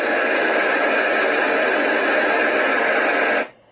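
Steady hiss of an amateur FM transceiver receiving the ISS's ARISS repeater downlink: open-squelch receiver noise from a weak signal with the satellite only about 3° above the horizon. It cuts off abruptly about three and a half seconds in.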